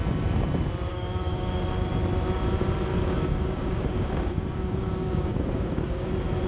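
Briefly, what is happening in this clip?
A camera drone's electric motors and propellers hovering, heard close from the drone's own camera: a continuous hum of several pitched tones over a rushing noise, wavering slightly in pitch.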